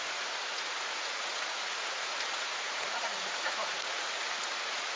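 Heavy rain pouring steadily onto the surface of a stream and the foliage around it, with a few scattered drops ticking close by.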